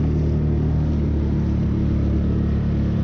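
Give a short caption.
Small outboard motor on a kayak running steadily under way, pushing the boat along at cruising speed.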